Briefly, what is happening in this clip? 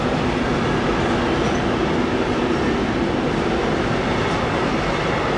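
A long electric-hauled freight train of container wagons passing at speed, with a steady, loud noise of wheels on the rails that runs on unbroken.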